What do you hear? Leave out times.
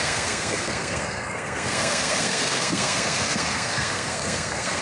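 Wind buffeting the microphone in uneven low gusts while riding, over the wash of surf breaking on a rocky lakeshore.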